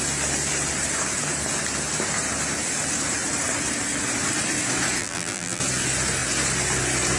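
Hail and rain falling on parked cars and wet pavement, a steady even hiss, with a faint low hum underneath.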